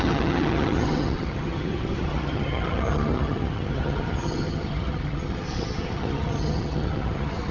Corridor at hebrew university.